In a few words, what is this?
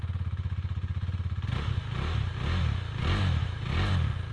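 motorcycle engine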